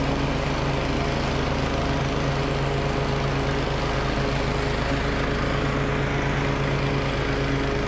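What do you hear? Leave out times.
Toro TimeMaster 30-inch push mower's engine running while mowing grass at a low cutting height.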